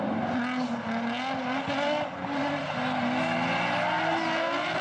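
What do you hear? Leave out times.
Drift cars revving hard through their runs, led by a Nissan 350Z: engine pitch climbs and drops again and again as the throttle is worked, over the hiss and squeal of sliding tyres.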